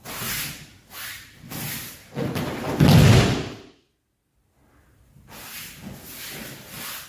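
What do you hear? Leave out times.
A judoka thrown in a judo kata lands on the tatami mat in a breakfall.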